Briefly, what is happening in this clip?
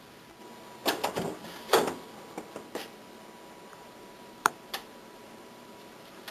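Plastic coat hangers clacking on a wire closet rod as coats are pushed along and pulled out, with clothing rustling.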